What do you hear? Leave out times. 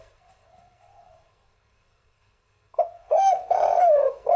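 Spotted dove cooing, the 'derkuku' call of the type keepers call 'kuk 3'.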